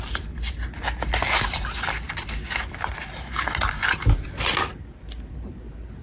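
Small paperboard cosmetic box being handled and opened: scratchy rustling and scraping of the carton, with several sharp clicks in the last couple of seconds as the balm stick is slid out. The handling stops about four and a half seconds in.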